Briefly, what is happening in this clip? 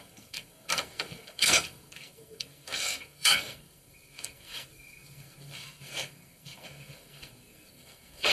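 Irregular knocks and clicks of objects being handled.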